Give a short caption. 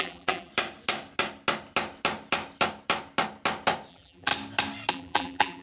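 Electric drill boring into wood.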